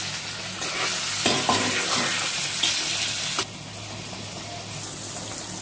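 Chicken and potato curry sizzling loudly in a kadai as a little water goes in and the pieces are stirred with a metal spoon, with a few clicks and scrapes of the spoon. A little under three and a half seconds in, the loud sizzle cuts off abruptly, leaving a quieter steady hiss of the pan cooking.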